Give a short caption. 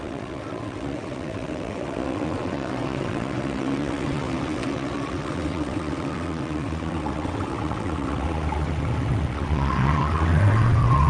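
Cars driving past one after another, their engine and tyre noise swelling and fading.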